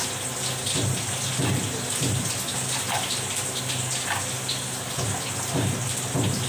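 Kitchen knife cutting folded pastry sheets into thin strips on a cutting board: irregular knocks of the blade against the board, roughly one or two a second, over a steady low hum.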